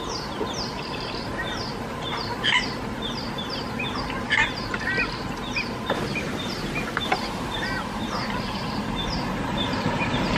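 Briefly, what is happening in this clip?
Wild birds calling.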